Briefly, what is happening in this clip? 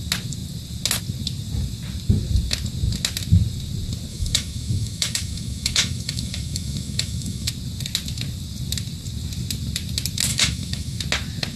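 Wood fire in a fireplace crackling and popping.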